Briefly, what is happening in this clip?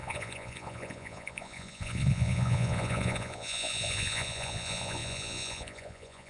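Scuba diver breathing through a regulator underwater.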